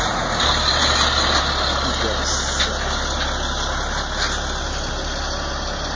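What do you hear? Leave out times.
A vehicle's engine idling with a steady low hum.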